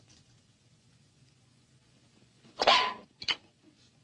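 A dog barks: one loud bark about two and a half seconds in, quickly followed by a second, shorter one.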